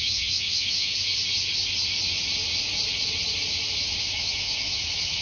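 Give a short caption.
A chorus of many cicadas singing together in a dense, continuous high-pitched buzz that pulses finely.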